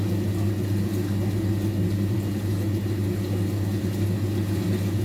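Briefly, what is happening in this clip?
Old washing machine running, a steady deep motor hum over a constant whir, unchanging throughout.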